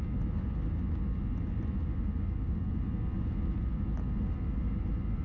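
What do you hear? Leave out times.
Boeing 737-800's CFM56 jet engines heard from inside the cabin.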